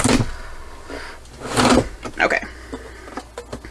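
We R Memory Keepers Cinch binding machine's handle pulled down to punch a row of holes through a chipboard book cover, with a noisy clunk at the start and a second about two seconds in as the handle is worked.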